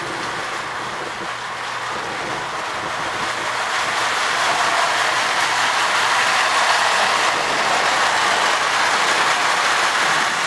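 Marx 897 lithographed tinplate toy train running on its track: a steady metallic clatter and gear whir from the wheels and motor. It dips a little early, swells louder as the train comes past close by, then eases near the end.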